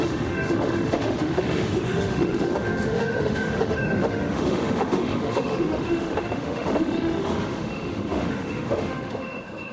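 Loaded freight cars rolling slowly past at close range: a steady wheel-and-rail rumble with wheels clicking over rail joints and a thin, steady high whine. The sound falls away somewhat near the end.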